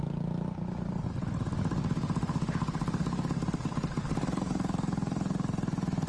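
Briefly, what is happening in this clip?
Suzuki 350cc motorcycle engine running steadily as the bike is ridden around.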